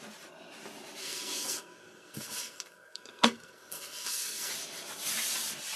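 Hands handling and turning over a moulded foam model-aircraft wing: two stretches of rubbing and scuffing, and one sharp knock about three seconds in.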